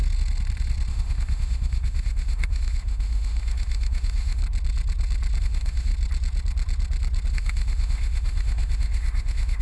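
A snekke's inboard engine running steadily, a low, rapidly pulsing engine note.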